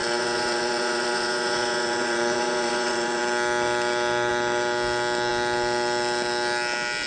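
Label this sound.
TIG welder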